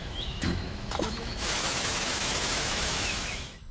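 Two short clicks, then an aerosol can of nonstick cooking spray hissing in one continuous spray of about two seconds, easing off as it stops.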